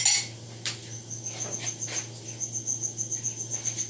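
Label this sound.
dishes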